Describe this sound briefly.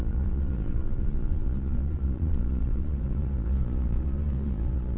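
Cabin noise of a Boeing 787-9 airliner on the ground after landing: a steady low rumble.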